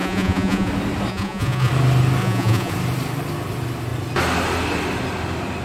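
Road traffic: vehicle engines running, a steady low hum whose pitch shifts, with a sudden change about four seconds in.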